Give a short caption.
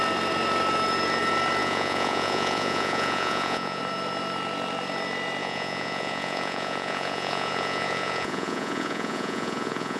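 CH-53E Super Stallion heavy helicopter running: a loud steady rotor and engine din with several steady high whining tones over it. The mix changes abruptly a few times.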